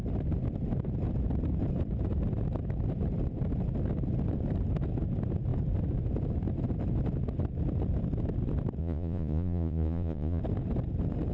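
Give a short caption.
Indian motorcycle cruising at a steady road speed: a continuous low engine drone mixed with heavy wind rush on the microphone.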